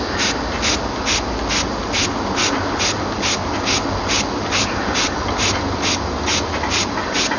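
Doll toy horizontal steam engine running on compressed air, ticking over slowly: short even puffs of hissing exhaust air, about two and a half a second.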